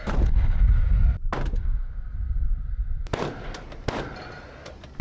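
Paslode cordless gas-powered nailer firing nails into a wooden post: about five sharp bangs at uneven intervals.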